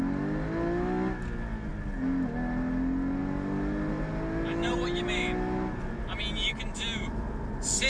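Porsche Cayman GT4's 3.8-litre flat-six accelerating hard under full throttle. It revs up in first, upshifts to second about one and a half seconds in, then pulls up through second until the driver lifts off about five and a half seconds in.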